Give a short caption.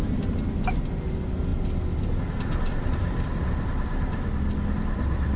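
Scania R520's V8 diesel engine running while the truck drives, heard from inside the cab as a steady low drone.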